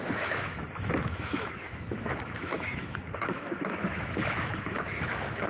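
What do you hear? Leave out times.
A dragon boat crew paddling in unison: the blades catch and splash into choppy water in a steady rhythm, over the rush of wind and water past the hull.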